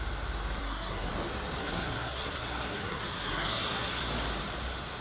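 Steady outdoor road-traffic noise: an even low rumble with a hiss over it and no distinct events.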